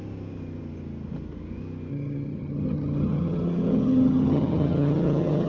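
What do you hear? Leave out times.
Aprilia Tuono 660's parallel-twin engine under way, accelerating through the gears.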